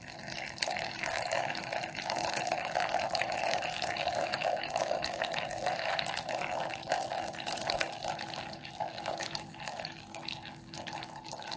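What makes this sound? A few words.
pouring water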